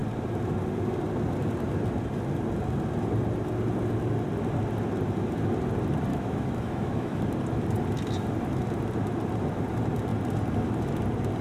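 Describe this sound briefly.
Steady road and engine noise of a car driving at speed, heard from inside the cabin, with faint humming tones that come and go.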